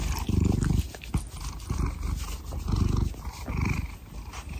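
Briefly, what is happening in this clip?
Domestic cat purring close up while being stroked, in low swells that rise and fall with its breathing, with light rubbing clicks as its face brushes the microphone.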